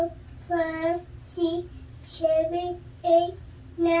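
A three-year-old child's voice counting aloud, one drawn-out number about every 0.8 seconds, each held on a fairly steady pitch.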